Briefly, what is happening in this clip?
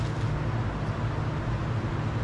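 Steady loud roar of a commercial kitchen's gas burners and ventilation, with a low hum running under it. Paper crinkles now and then as it is pressed into a large aluminium pot.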